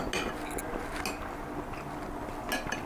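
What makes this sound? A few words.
spoon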